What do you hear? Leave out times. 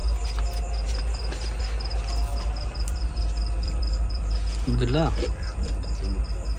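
Crickets chirping in a steady run of rapid, even pulses, over a low steady rumble.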